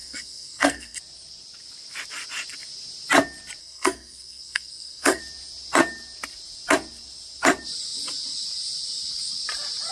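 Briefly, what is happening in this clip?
Heavy cleaver chopping boiled chicken on a thick wooden chopping block.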